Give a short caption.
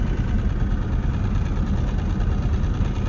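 Small outboard motor on an inflatable boat running steadily while trolling a spoon lure, with no change in pitch or loudness.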